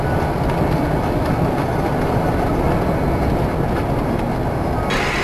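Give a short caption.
Steady rumble of a truck's engine and tyres heard from inside the cab while driving.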